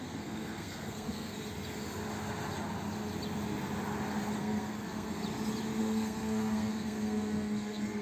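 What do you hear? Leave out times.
Feral pigeons of a feeding flock cooing.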